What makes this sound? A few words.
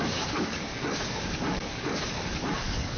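steam locomotive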